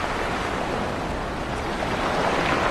鐵堡, Nangan Township - On the rocky coast
Sound wave, On the rocky coast
Zoom H6 +Rode NT4